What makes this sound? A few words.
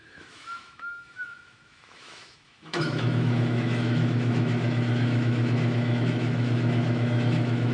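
bandsaw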